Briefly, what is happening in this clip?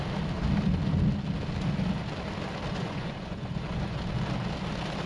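Heavy rain falling steadily on a car.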